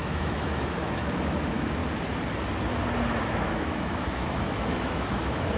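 Twin jet engines of a Boeing 767-300 freighter flying over, heard as a steady, deep rumble with a hiss above it.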